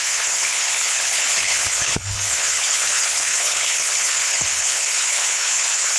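Carrots, green beans and meat sizzling steadily in a hot stainless-steel wok as the vegetables are sautéed, with one sharp click about two seconds in.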